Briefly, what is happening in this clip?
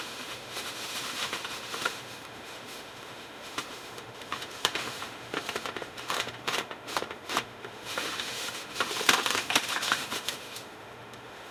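Plastic bubble wrap crinkling and crackling in irregular bursts as it is handled and cut open with a hobby knife.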